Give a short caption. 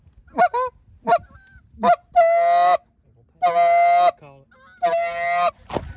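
Loud Canada goose honking and clucking in rapid runs of short, pitched notes.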